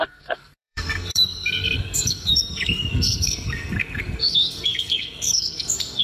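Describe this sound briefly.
A string of separate animal-call clips cut one after another, mostly bird calls and chirps, with pauses and abrupt changes between them.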